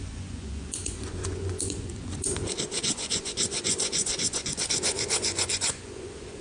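Nail clipper snipping fingernails three times, then a nail file rubbed quickly back and forth across a nail in a fast, even scraping rhythm for about three seconds.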